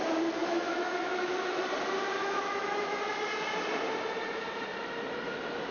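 Kyiv metro train's electric traction motors whining as the train picks up speed. Several even tones rise steadily in pitch over the rumble of the moving carriage.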